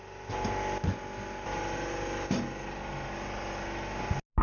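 Tyre-changing machine running with a steady motor whine as a tyre is worked onto its rim, with a few knocks of tyre and tools against the machine. It cuts off about four seconds in, and a loud car engine starts just before the end.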